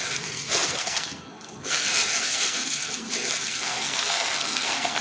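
Thin plastic bag crinkling and rustling as it is handled and shaken to tip almonds out, with a short pause about a second in.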